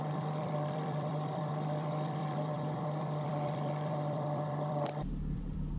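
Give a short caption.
Mercedes CLK 320's V6 engine idling, heard from inside the cabin as a steady low hum with a few faint higher tones.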